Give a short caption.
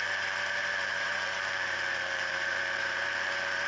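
Paramotor engine and propeller running at part throttle.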